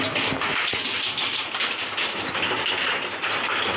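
Heavy rain mixed with hail falling steadily: a continuous hiss of rain with many small ticks of hailstones striking, and a couple of low knocks within the first second.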